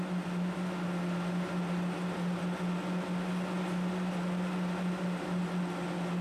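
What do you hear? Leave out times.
TGV Atlantique electric power cars standing idle at a station platform, their on-board equipment giving a loud, steady low drone with a slight fluttering pulse and fainter higher steady tones above it.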